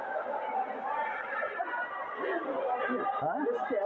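Several voices talking and calling out over one another in a large sports hall, a steady mix of chatter with no single voice standing out.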